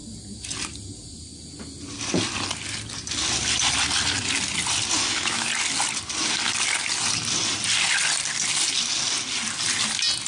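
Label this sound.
washing beans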